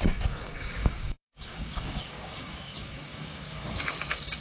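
Steady high-pitched insect chorus, with a few faint short chirps and light knocks and clicks. The sound cuts out completely for a moment about a second in.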